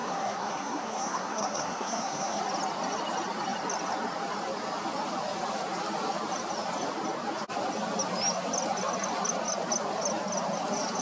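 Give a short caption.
Outdoor wetland ambience.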